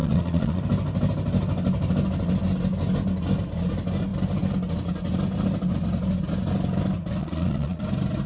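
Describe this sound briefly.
Twin-turbo 2014 Dodge Viper's 8.4-litre V10 being started.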